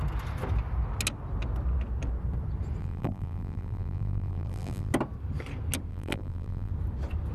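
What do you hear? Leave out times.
Scattered light clicks and knocks of a battery terminal clamp being fitted to a car battery, over a steady low hum.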